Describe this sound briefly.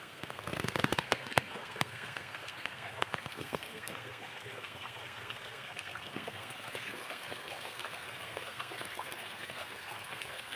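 Shallow stream running over stones, a steady flow of water.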